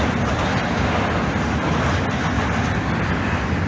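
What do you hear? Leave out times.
Freight train of open wagons rolling past behind an electric locomotive: a steady rumble of steel wheels on the rails, with a few faint clicks.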